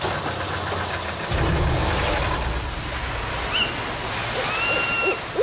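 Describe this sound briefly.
An owl hooting in two quick runs of four or five hoots.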